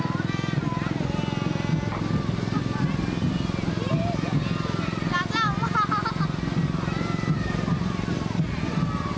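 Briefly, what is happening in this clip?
A small motorcycle-type engine running steadily, pulling a procession float, under the overlapping chatter and calls of children's voices.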